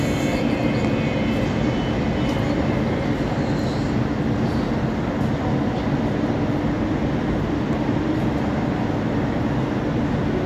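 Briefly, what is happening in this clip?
Trains rumbling and humming in a large, echoing glass-roofed station shed, a steady noise throughout.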